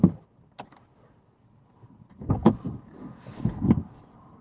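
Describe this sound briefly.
A driver getting out of a parked car: a run of clicks, knocks and rustles as things are handled and the door is opened.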